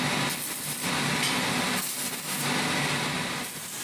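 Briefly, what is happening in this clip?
Electric arc welding on steel fence bars.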